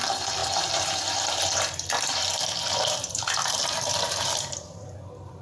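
Water being poured into a stainless-steel bowl of dry flattened rice (poha): a steady splashing pour with a short break about one and a half seconds in, stopping near the end.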